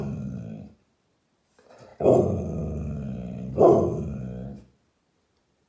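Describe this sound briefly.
American Staffordshire Terrier giving alert barks and growls at something outside.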